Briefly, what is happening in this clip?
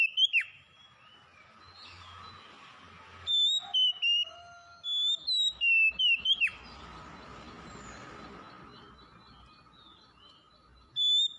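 Oriental magpie-robin singing.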